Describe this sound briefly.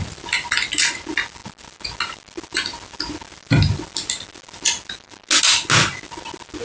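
Plastic K'nex rods and connectors being handled and snapped together.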